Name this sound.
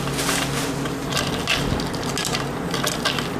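ground meat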